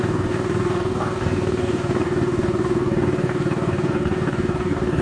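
A small wooden river boat's engine running steadily under way, holding an even, unchanging pitch.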